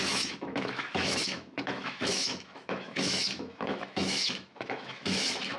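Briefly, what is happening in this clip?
Hand smoothing plane taking shavings off a glued-up wooden board.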